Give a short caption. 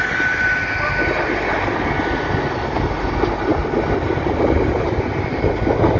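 Great Western Railway Intercity Express Train running on its underfloor diesel engines as it departs, with engine drone and wheel-on-rail rumble.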